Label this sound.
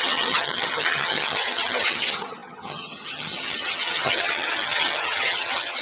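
shower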